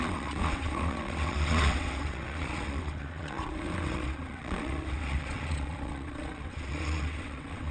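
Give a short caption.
Dirt bike engine running on a rough trail, its revs rising and falling with the throttle.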